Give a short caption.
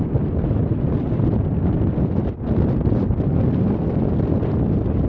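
Strong wind buffeting the microphone: a loud, steady rushing, with a few short dips in level.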